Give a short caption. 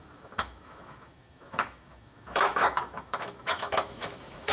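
Scattered light clicks, taps and short scrapes of hands fitting a small round body cover with a rubber gasket into a car's lower body panel and securing it from behind. The sounds come in small clusters, with a few sharp clicks.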